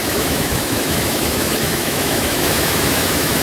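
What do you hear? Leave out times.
Waterfall plunging down a rock face into a pool: a steady, continuous rush of falling water.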